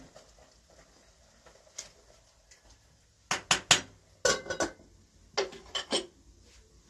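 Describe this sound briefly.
Aluminium cooking pot and its lid clinking and clanking as the lid is set on the pot.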